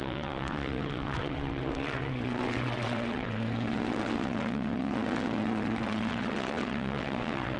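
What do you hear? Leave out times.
Two Hawker Nimrod biplanes' Rolls-Royce Kestrel V12 engines droning steadily at display power, the engine note slowly falling and rising in pitch as the aircraft pass and manoeuvre.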